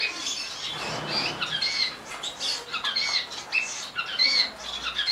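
Society finches (Bengalese finches) chirping: a faint, steady run of short, high calls, several a second.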